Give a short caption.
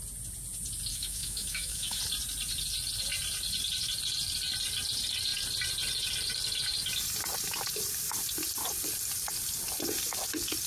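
Sliced shallots, garlic and red chilli sizzling in hot oil in a wok, with sharp clinks and scrapes of a spatula against the metal.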